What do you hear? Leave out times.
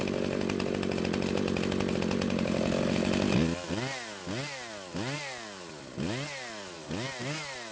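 Husqvarna two-stroke chainsaw engine starting on a pull and idling steadily.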